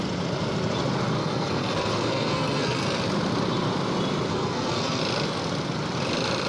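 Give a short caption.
Motorcycle engine running at low speed amid dense stop-and-go traffic.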